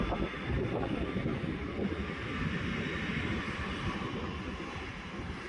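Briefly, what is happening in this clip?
Jet engines of a taxiing Southwest Boeing 737: a steady rush with a low, uneven rumble.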